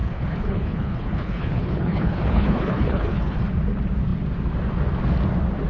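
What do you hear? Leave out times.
Steady wind buffeting the microphone on an open boat, a rough low rumble that goes on without a break.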